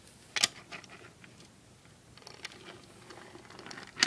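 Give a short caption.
Small die-cast toy car pushed by hand across a plastic toy garage playset: irregular clicks, knocks and short rattling scrapes of metal wheels and body on plastic.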